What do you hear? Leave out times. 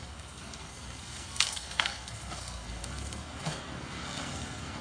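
Small excavator's engine running steadily as it works its bucket through brush, with scattered sharp cracks of branches and twigs snapping.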